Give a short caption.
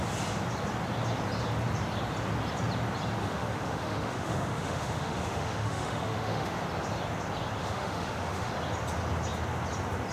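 Steady low rumble of vehicle noise, with a low engine hum that comes and goes.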